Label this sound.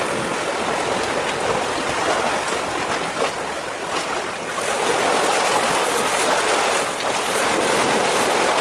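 waves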